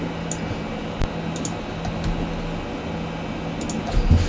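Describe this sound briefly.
A few faint, scattered clicks of computer keyboard keys over a steady low electrical hum.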